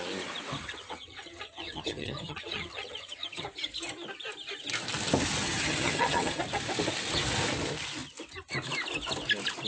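Chickens clucking, many short calls overlapping. From about five seconds in to about nine, a steady rustling hiss rises over them.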